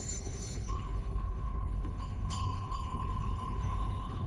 Binaural recording of site-specific performance in the tunnels below this square, made at the end of the 'Urban Sound Ecology' workshop organized by the Muzeum Sztuki of Lodz Poland. Speakers were placed in the square for the public to listen.
Łódź, Poland, 10 April, ~19:00